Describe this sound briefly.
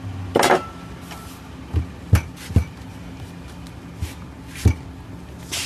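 Hands handling things on a countertop while a wet crocheted doily is pressed and smoothed flat: scattered light knocks and taps.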